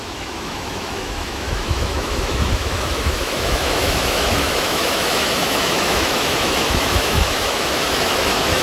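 Water rushing through a canal's sluice gates, a steady rushing noise that grows louder over the first few seconds and then holds, with wind buffeting the microphone.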